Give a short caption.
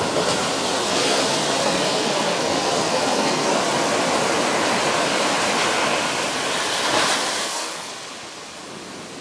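Ocean surf.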